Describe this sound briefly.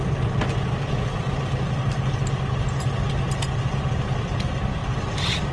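Diesel truck engine idling steadily.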